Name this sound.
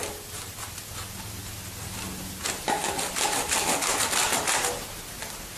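hand saw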